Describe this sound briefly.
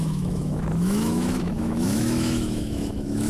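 An engine revving up and dropping back over and over, with clattering knocks throughout.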